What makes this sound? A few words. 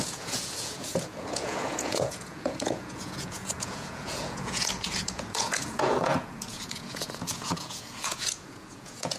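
plastic wrap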